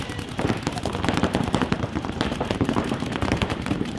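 Paintball markers firing in rapid strings, many shots a second, with several guns overlapping.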